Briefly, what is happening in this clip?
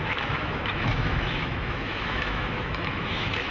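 Ice hockey in play: skates scraping on the ice over a steady noisy arena hum.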